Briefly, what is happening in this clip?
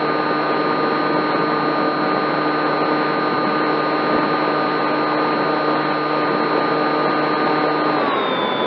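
Electric motor and pusher propeller of a Bixler foam RC plane whining steadily over rushing air, heard from its onboard camera.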